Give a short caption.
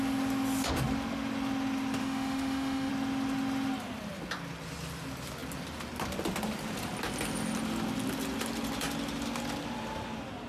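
Heil split rear-loader garbage truck running its packer: a steady hydraulic whine from the engine-driven pump.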